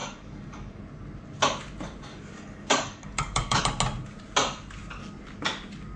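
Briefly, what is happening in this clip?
Kitchen utensils clinking against a pot and dishes as a tablespoon of salt is added to the boiled potatoes: about a dozen sharp clinks spaced unevenly.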